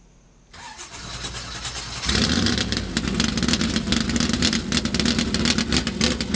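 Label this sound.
car engine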